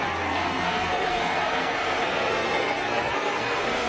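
Hand-held hair dryer blowing steadily, a loud even rush of air over a freshly shaved head.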